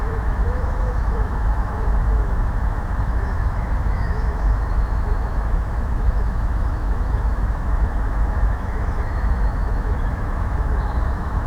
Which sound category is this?
Soundscapes > Nature